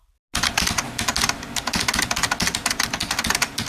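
Rapid computer-keyboard typing, many keystrokes a second, starting about half a second in after a brief silence.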